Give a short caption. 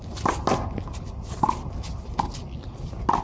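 Sharp smacks of a small rubber handball struck by hand and bouncing off the concrete wall and floor in a rally.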